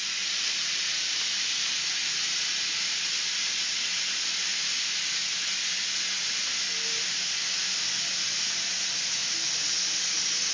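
Aluminium pressure cooker's whistle blowing off steam in one long, loud, steady hiss that starts sharply and cuts off at the end. This is the third whistle, the signal that the rice is cooked and the gas can be turned off.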